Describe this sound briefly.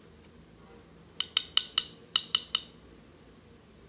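Chopsticks tapping and clicking against a porcelain teacup while a candied orange peel strip is turned in sugar.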